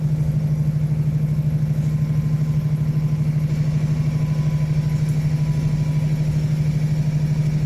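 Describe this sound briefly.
The underfloor diesel engine of a KiHa 48 railcar drones steadily, heard from inside the carriage.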